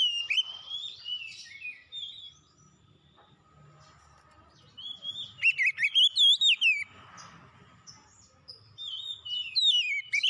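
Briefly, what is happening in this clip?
Oriental magpie-robin singing.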